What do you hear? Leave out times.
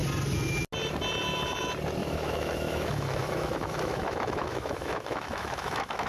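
Engine drone and road noise from a moving vehicle in city traffic.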